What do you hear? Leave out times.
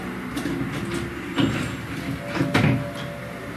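Three dull knocks or clunks of things being handled.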